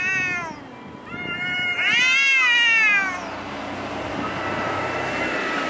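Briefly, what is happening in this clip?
Domestic cats in a face-off giving aggressive territorial yowls, the warning calls before a cat fight.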